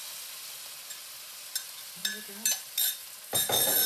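Minced meat, onion and mushroom filling with stock sizzling in a frying pan while a spoon stirs it, clinking against the pan a few times. A louder burst of stirring noise comes near the end.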